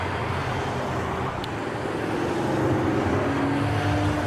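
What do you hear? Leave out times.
A string of Porsche sports cars driving past one after another, engine and tyre noise swelling and fading as each goes by. Later an engine pulls away with its note climbing in steps through the gears.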